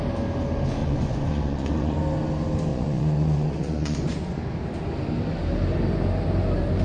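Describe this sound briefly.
Scania K230UB single-deck bus's five-cylinder diesel engine and drivetrain heard from inside the passenger cabin while driving: a steady low drone with a whine that rises and falls in pitch as the bus speeds up and slows.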